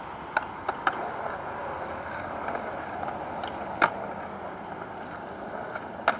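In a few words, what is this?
skateboard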